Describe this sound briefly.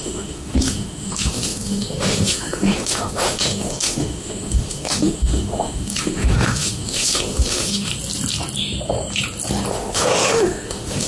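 Close-up eating sounds: a bare hand mixing rice with runny potato dal and lifting it to the mouth, with chewing and wet mouth sounds, heard as many short, irregular clicks.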